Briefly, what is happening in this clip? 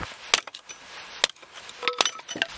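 A run of short, sharp knocks and clicks.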